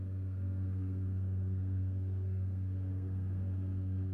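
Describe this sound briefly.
Steady, loud drone of a de Havilland Canada Twin Otter floatplane's turboprop engines and propellers in the climb, heard from inside the cabin: a deep, even hum with a ladder of higher tones above it.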